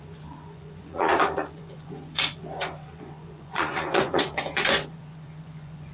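Hard plastic clicks and clatter from a screwdriver and its plastic bit case being handled: a cluster of knocks about a second in, a sharp click at about two and a half seconds, and a quick run of clicks between about four and five seconds.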